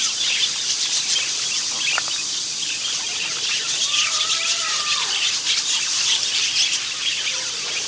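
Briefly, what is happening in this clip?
Many small birds chirping in a dense, continuous chorus over a steady high-pitched hiss.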